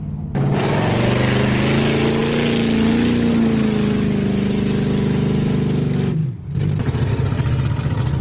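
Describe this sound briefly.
Off-road vehicle engine revving hard, its pitch climbing and falling repeatedly. The sound breaks off abruptly a few times and picks up again.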